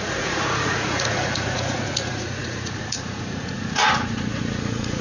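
Light plastic clicks from handling a motorcycle fuel pump module, with a louder knock about four seconds in, over a steady low hum.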